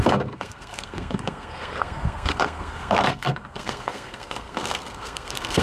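Hands rummaging through a plastic first-aid box: a plastic lid and cardboard medicine packets and wrappers clattering and rustling in a few short bursts.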